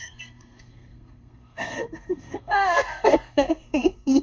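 A woman laughing hard in short bursts. After a quiet second or so, the laughter starts up again about two seconds in.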